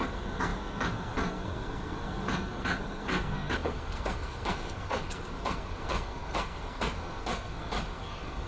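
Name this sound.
knocking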